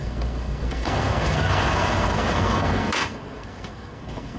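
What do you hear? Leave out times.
Scattered sharp clicks, knocks and small metallic clinks of hand tools and plastic body panels being worked on a scooter, over a low steady hum.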